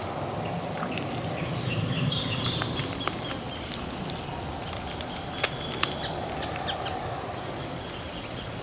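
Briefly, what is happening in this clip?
Outdoor riverbank ambience.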